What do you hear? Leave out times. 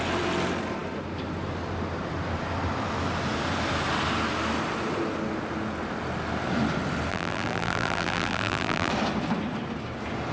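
Several diesel tractor engines running at idle in a line, a steady low drone.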